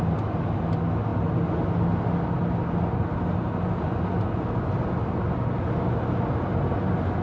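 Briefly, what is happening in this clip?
Steady road and engine noise inside the cabin of a moving minivan at highway speed.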